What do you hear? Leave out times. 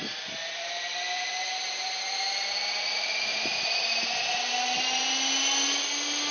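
HK450 electric RC helicopter with a four-blade rotor head spooling up.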